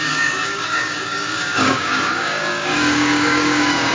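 A vehicle engine running steadily. There is a sharp knock a little before halfway, and about three seconds in the engine note steps up and holds steady.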